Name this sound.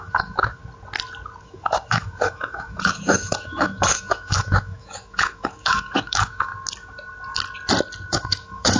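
chewing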